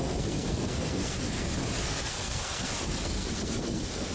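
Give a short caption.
Wind buffeting the microphone.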